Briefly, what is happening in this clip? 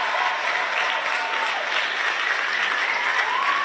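Theatre audience applauding steadily, with long held cheers from a few voices over the clapping.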